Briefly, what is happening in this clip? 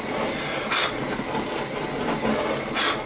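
Handheld gas-cartridge blowtorch burning with a steady hissing flame.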